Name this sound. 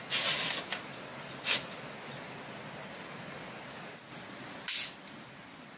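bamboo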